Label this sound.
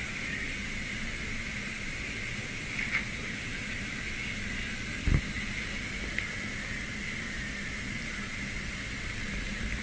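background hiss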